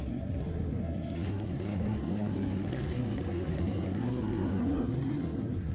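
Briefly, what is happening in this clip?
Heavy wind buffeting on a GoPro action camera's microphone while riding an e-bike: a loud, steady rumble.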